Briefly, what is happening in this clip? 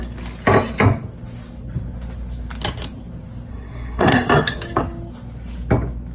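Kitchen dishes and utensils clattering and clinking as they are handled, in scattered knocks.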